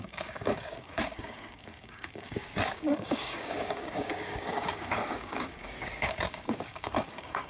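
Handling noise from a plastic DVD case and other objects being moved close to the microphone: scattered sharp clicks and knocks with soft rustling between them, and the loudest knock near the end.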